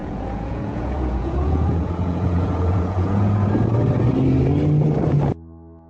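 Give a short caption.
Suzuki outboard motor driving a boat through the water, a steady low drone over the rush of the wake.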